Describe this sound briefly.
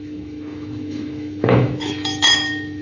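A metal fork and ceramic dishes clinking.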